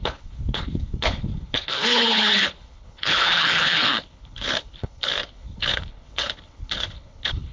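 Cordless drill driving screws into wooden fence poles in two bursts of about a second each, the motor's pitch rising as it spins up under load. Sharp knocks and taps come before and after the bursts.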